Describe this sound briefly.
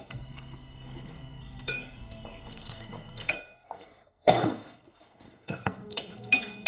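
Cutlery and dishes clinking and knocking at the table during a meal. It is a run of sharp clinks and taps.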